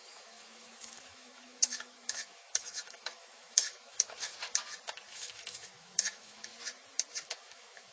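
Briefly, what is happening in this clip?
Kitchen knife cutting firm tofu on a wooden cutting board: irregular light taps and clicks of the blade meeting the board.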